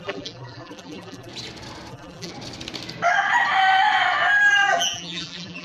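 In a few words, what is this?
rooster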